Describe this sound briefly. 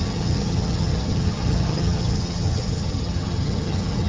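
Shop-built drum sander running steadily, its 1/3 HP motor turning a 5-inch sandpaper drum at about 1100 RPM, with a dust collector drawing through its hood: a steady hum.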